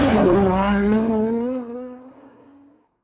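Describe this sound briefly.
Sports car engine revving hard with tyre squeal.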